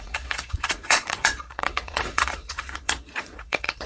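Screwdriver tightening a ground screw into a steel octagon electrical box: a run of small irregular metallic clicks and scrapes, with the wires rustling against the box, the two sharpest clicks about a second in.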